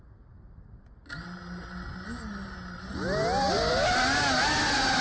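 FPV racing quadcopter's brushless motors spin up on the ground, first a steady low idle hum about a second in, then several whining tones that rise together into a loud, steady propeller whine as the throttle comes up for takeoff.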